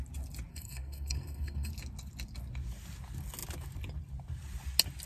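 A person chewing a mouthful of loaded French fries close to the microphone, with many small wet clicks and smacks, over a low steady rumble. One sharper click comes about four and a half seconds in.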